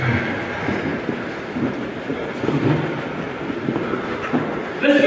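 Indistinct voices and gym noise in a large, echoing hall, with a few faint knocks. Near the end a man's voice starts up loudly, shouting encouragement.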